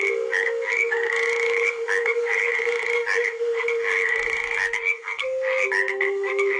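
Frogs calling in a chorus of quick, repeated croaks that stops abruptly about six and a half seconds in.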